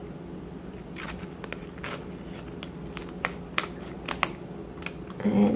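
Scissors cutting through a strip of mat: a run of about a dozen sharp, irregular snips starting about a second in.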